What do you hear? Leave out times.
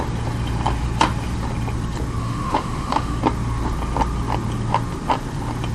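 Close-miked chewing and mouth sounds of someone eating rice and roast lamb by hand, with scattered sharp wet clicks and smacks over a steady low hum.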